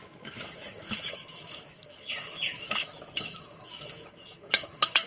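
Hands mixing raw peeled prawns with turmeric and salt in a stainless steel bowl: soft, wet squishing and rubbing, with a few sharp clicks against the bowl near the end.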